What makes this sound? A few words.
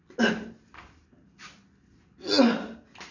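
breathing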